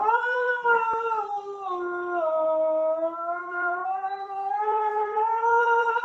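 A male voice student singing one long, unbroken vowel in light falsetto-based head voice. He glides slowly down from around high C to a lower note, then climbs back up to the C and holds it, keeping the volume fairly even. It is an exercise for carrying a deep falsetto breath up into a connected high note without pushing louder.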